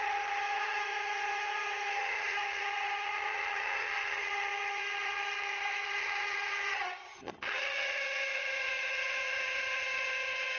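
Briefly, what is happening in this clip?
Cordless 18 V hammer drills boring a 12 mm masonry bit into sand-lime brick, one drill after another. There are four runs of a steady, high motor whine, each ending as the motor winds down. In the third run the pitch sinks steeply before it stops.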